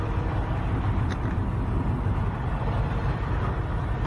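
Truck engine idling, a steady low rumble.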